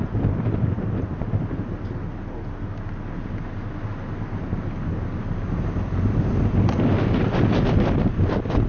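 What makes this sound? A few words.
wind noise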